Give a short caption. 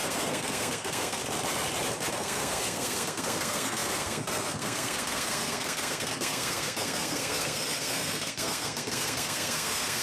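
Firecrackers going off in a loud, rapid, unbroken crackle of bangs.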